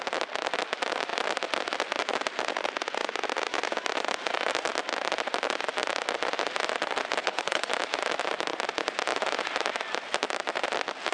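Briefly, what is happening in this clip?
Firecrackers and fireworks going off in a dense, continuous crackle of rapid bangs.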